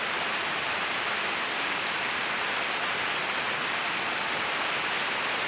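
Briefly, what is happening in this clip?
Heavy rain falling steadily on palm fronds, foliage and waterlogged ground.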